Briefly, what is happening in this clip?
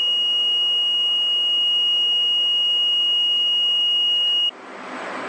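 Small electric buzzer, powered by a homemade five-cell lemon-juice battery, sounding one steady high-pitched tone like a little alarm.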